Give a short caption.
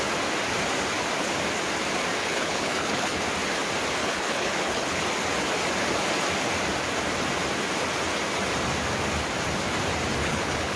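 A steady, even rushing hiss that does not change, like static or falling water.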